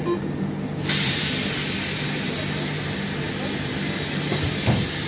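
Inside a train standing at a station: a repeating beep stops at the very start, then about a second in a loud, steady hiss of compressed air from the train's pneumatic system starts and keeps going over the train's low, steady hum.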